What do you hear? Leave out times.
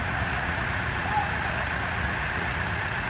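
Diesel engines of Escorts Hydra mobile cranes running steadily while they hold a heavy load off a trailer.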